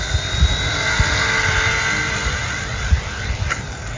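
E129 micro RC helicopter's electric rotor motor whining steadily in flight, its pitch wavering slightly and fading near the end, with wind buffeting the microphone.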